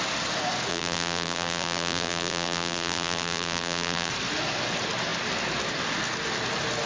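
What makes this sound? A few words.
model train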